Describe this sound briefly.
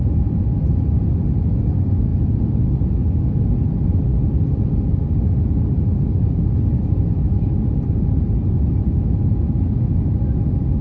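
Cabin noise inside an Airbus A320 in flight: the steady rush of air and drone of the jet engines, with a faint steady hum running through it.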